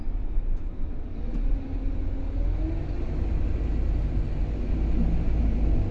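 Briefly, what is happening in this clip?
Scania K320UB bus's diesel engine and drivetrain running under way, heard from inside the passenger cabin: a deep steady rumble with an engine note that shifts in pitch as the bus changes speed.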